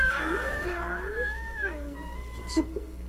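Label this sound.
baby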